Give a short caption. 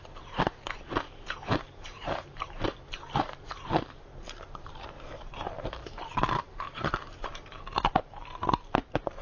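Crushed ice being bitten and chewed, a continuous run of sharp crunches.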